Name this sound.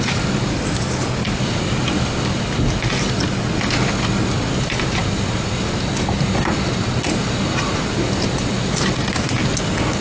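LEGO bricks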